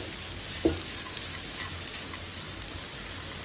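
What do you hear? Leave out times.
Spatula stirring and scraping a sweet grated-coconut filling with nuts and raisins in a hot non-stick pan, over a steady sizzle.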